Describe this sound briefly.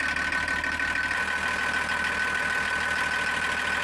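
Mercedes-Benz OM321 5.1-litre six-cylinder marine diesel running just after its first start of the season.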